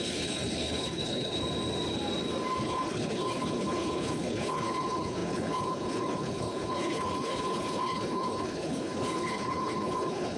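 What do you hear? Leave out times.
Kalka–Shimla narrow-gauge toy train running, a steady rumble of wheels on the track heard from aboard.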